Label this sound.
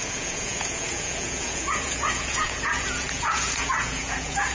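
animal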